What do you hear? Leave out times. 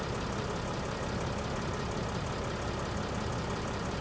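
A stopped vehicle's engine idling with a steady low rumble.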